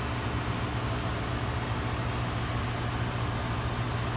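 Loud, steady engine-room machinery noise with a constant low hum, from the running fuel oil purifiers (centrifugal separators) and the surrounding ship's engine-room plant.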